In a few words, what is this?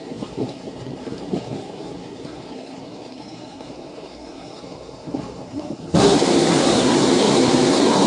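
balloon burner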